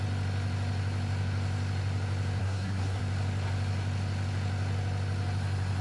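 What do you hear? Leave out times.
Case 580K backhoe's four-cylinder turbo diesel engine running steadily while the backhoe boom is worked.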